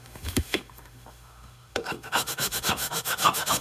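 A flat hand tool scraping stuck transfer-tape residue off a Cricut StrongGrip cutting mat in rapid short strokes, several a second, starting about halfway through after a couple of light knocks.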